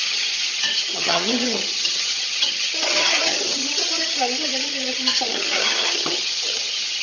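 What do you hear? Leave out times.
Chicken pieces frying and sizzling in a large aluminium pot while a metal spatula stirs them, scraping against the pot, with a few sharp clinks of metal on metal.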